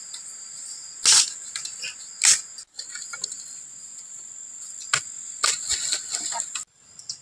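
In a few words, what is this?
chopping wood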